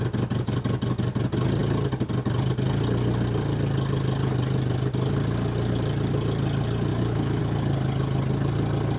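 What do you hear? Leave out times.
Ford Cortina MK3's carburetted four-cylinder engine idling steadily at about 1,000 rpm.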